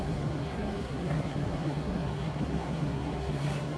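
Steady low electrical hum of the room's background noise, with faint brushing rubs of a duster wiping a whiteboard, about a second in and again near the end.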